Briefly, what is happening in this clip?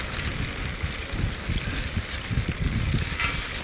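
Wind buffeting the microphone: irregular low rumbling gusts that rise and fall throughout, with a few brief knocks.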